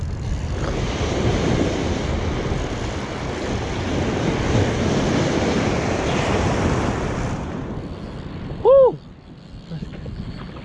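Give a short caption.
Surf washing in over the sand in two long surges, with wind on the microphone.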